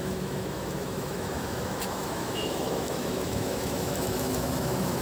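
A vehicle engine idling with a steady low hum under a continuous hiss. A sharp click comes about two seconds in, followed by a brief high chirp.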